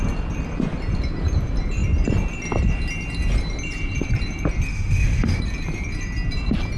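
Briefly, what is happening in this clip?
Wind chimes ringing, several high tones overlapping and lingering.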